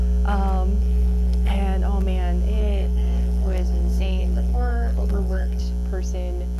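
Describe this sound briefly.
Loud, steady low electrical mains hum from the recording audio equipment, a fault in the audio setup, with a voice talking over it.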